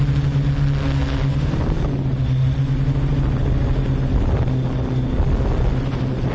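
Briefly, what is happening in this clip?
Multirotor drone's electric motors and propellers humming steadily.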